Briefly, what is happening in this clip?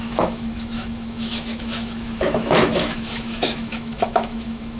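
Scattered light scrapes and taps of a hobby knife and hands working the covering fabric along a balsa frame's edge, with a steady low hum underneath.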